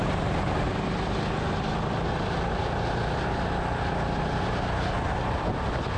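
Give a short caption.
Onboard sound of a Sodi hire go-kart's engine running steadily under throttle, with heavy wind rush on the microphone.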